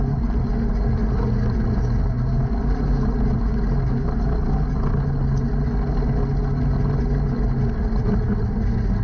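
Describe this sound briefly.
Jr sprint car's engine heard from inside the cockpit as the car rolls at low speed, about 15 mph.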